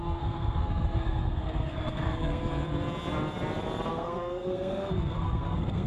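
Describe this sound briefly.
Two-stroke road-racing motorcycle engine heard from onboard, running hard under acceleration. Its pitch climbs as it revs out and drops sharply several times at gear changes and corners.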